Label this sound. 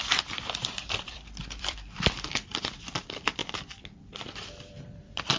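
snack wrapper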